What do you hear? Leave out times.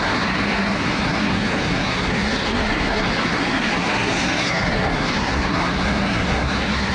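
Busy road traffic with a diesel coach bus running and pulling away close by: a loud, steady rush of engine and tyre noise.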